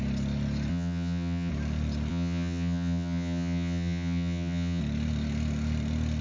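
Auto-rickshaw engine running at steady, low revs with an even hum.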